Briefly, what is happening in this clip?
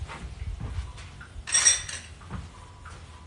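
A metal spoon clinks sharply with a short ring.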